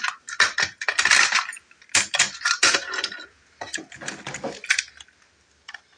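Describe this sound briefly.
Small plastic toy train parts clicking and rattling as they are handled and pulled apart: scattered sharp clicks.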